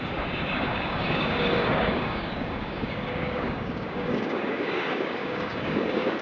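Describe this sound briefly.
Boeing 777-300 airliner on short final with gear down, its twin jet engines at approach power.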